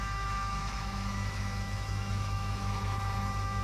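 Copeland refrigeration compressor running steadily under load, a constant mechanical hum with a few clear steady tones.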